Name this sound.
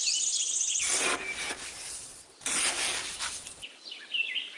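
trowel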